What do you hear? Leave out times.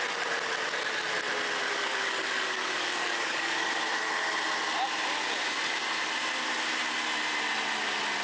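Fan-cooled two-stroke engine of a 1983 Yamaha SRV 540 snowmobile running at speed under way, its pitch creeping slowly upward.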